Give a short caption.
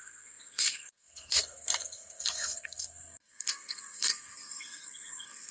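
Dry sticks clacking and snapping as they are handled and laid for a cooking fire.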